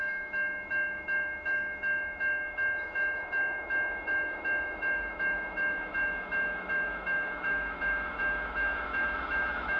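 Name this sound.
train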